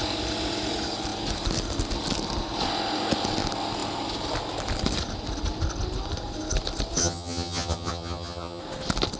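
A tractor-trailer's diesel engine idling steadily while it warms up, with many short clicks and knocks scattered through it.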